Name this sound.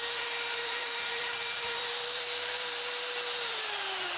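router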